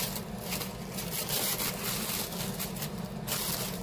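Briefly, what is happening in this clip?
Packaging crinkling and rustling by hand as a small individually wrapped makeup item is unwrapped, in irregular bursts of short crackles.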